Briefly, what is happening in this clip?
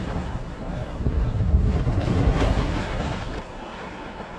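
Wind buffeting the microphone of a skier's camera, over skis hissing and scraping through tracked, lumpy snow on a descent.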